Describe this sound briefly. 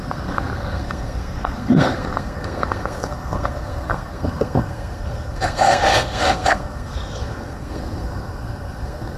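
Handling noise from the wing's onboard camera as the foam flying wing is picked up and carried: scattered knocks, rubs and rustles.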